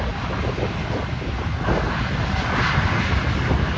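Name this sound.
jet airliner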